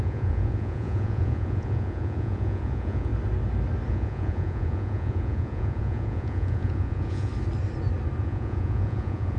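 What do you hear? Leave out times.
Steady low rumble, even throughout, with no distinct events.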